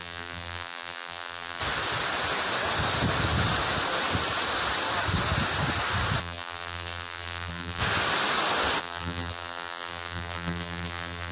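Waterfall pouring over rock: a loud, steady, even rush of falling water, with low rumbles now and then underneath.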